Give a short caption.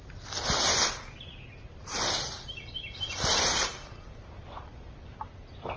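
Outdoor bird ambience.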